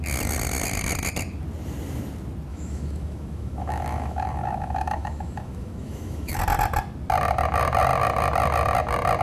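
Reed pen (qalam) scratching across paper as letters are written, in three strokes: a short one near the start, another around the middle, and a longer one over the last few seconds.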